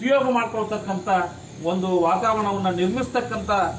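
A man speaking Kannada, giving an address in continuous phrases with short pauses. A steady high-pitched hiss runs beneath his voice.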